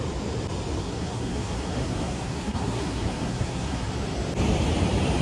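The steady rush of a large waterfall, Athirappilly Falls, pouring over its rock face, growing a little louder about four and a half seconds in.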